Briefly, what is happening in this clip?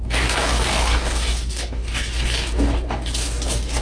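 Packing paper and cardboard rustling and crinkling as parts are pulled out of a shipping box.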